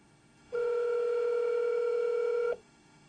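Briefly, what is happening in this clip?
Ringback tone of an outgoing cell phone call, heard through the calling phone's speaker.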